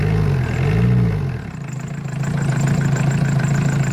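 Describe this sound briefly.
Tata Indica's four-cylinder diesel engine idling steadily. It is revved in a few short blips early on.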